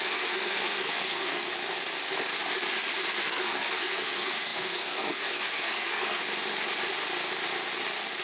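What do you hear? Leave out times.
Steady noise of a car driving on a rain-soaked highway, heard from inside the car: a hiss of rain and tyre spray over a low engine and road drone.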